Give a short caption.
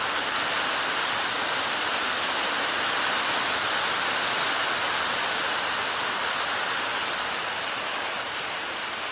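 An FPV aircraft's electric motor and propeller whirring, heard with wind rushing over the onboard camera's microphone.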